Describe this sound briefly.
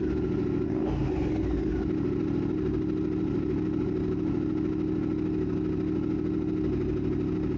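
2022 Triumph Speed Twin 1200's parallel-twin engine idling through an X-pipe and Cone Engineering shorty mufflers.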